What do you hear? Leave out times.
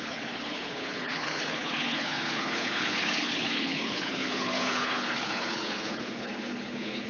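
NASCAR Winston Cup stock cars' V8 engines running at racing speed, several at once, with their pitch shifting as they go through the corners.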